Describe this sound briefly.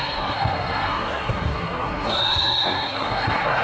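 Volleyball play in a large, echoing gym.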